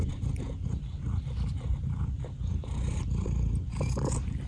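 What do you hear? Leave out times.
A cat purring steadily.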